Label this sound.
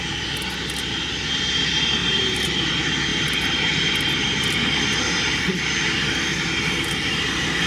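jet engine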